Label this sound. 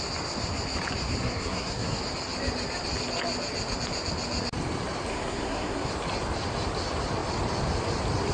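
insects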